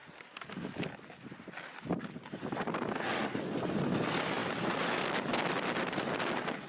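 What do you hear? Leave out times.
Wind buffeting the microphone of a camera carried at speed down a snow run, mixed with the hiss and scrape of the rider's edges on the snow.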